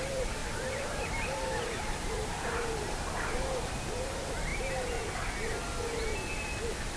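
Countryside dawn birdsong: a steady run of low, rounded calls repeated roughly twice a second, with small birds chirping higher above them.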